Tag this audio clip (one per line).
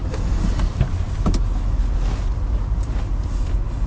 car-interior
getting-in-car
belt
door-slam
seat
car-door